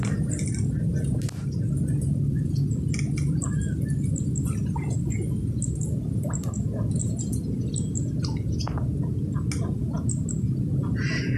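Steady low rumble of wind buffeting the microphone, with many short, faint bird chirps and calls scattered over it.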